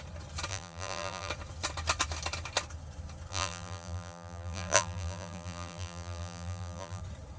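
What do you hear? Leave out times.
A toilet being wiped down by hand with a cloth.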